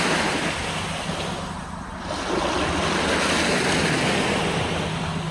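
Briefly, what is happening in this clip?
Small sea waves breaking and washing up onto a beach.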